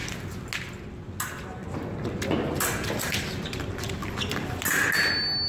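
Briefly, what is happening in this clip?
Fencing bout: sharp clicks and knocks of blade contact and footwork on the strip.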